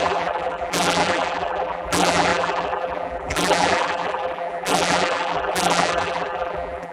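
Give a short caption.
AK-47 rifle (7.62×39mm) fired semi-automatically.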